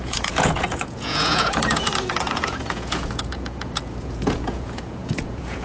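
Light metallic clicks and rattling of a door's handle and latch as the door is worked open, with a cluster of sharp clicks about half a second in and scattered clicks after.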